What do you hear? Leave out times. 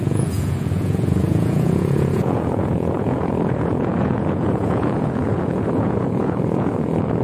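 Wind rushing over the microphone and a motorcycle engine running while riding through traffic.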